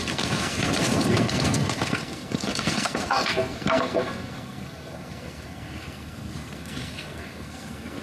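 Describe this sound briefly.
Hoofbeats of a ridden horse cantering on sand, a run of soft impacts under an occasional voice.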